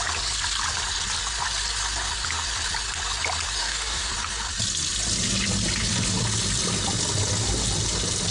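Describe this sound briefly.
Kitchen tap running into a bowl of raw rice while a hand swishes and rubs the grains to rinse them, with water splashing and churning in the bowl.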